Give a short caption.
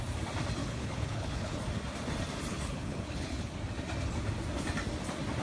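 Double-stack intermodal container train's well cars rolling past at speed: a loud, steady rumble of steel wheels on rail with a continuous clickety-clack of wheels over the rail joints.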